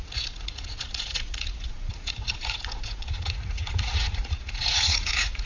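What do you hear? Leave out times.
Foil wrapper of a hockey card pack crinkling and crackling in the hands as it is torn open.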